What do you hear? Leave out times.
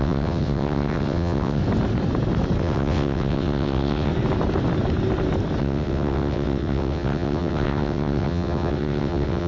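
Wind rushing over the microphone of a camera moving along a paved road, a steady noise with a faint constant hum underneath.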